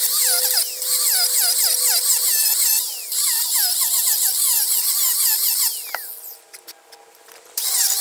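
Makita angle grinder with a King Arthur Lancelot chainsaw-tooth carving disc cutting into a cedar blank, its whine dipping in pitch again and again as the disc bites into the wood. About six seconds in the grinder is let off and spins down, and it starts cutting again near the end.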